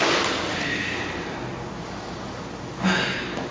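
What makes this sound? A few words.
grappling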